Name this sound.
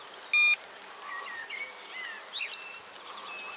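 insects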